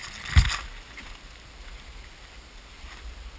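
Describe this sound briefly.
Dog sled runners sliding and rumbling over snow, with the sled frame rattling along the trail.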